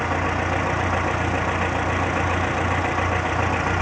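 Forklift engine idling steadily with a low, even hum while the truck holds its load raised on the mast.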